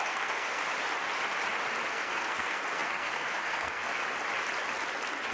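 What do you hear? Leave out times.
Audience applauding: the clapping breaks out all at once and holds steady.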